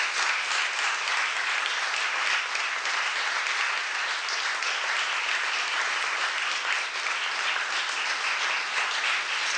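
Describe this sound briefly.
Audience applauding.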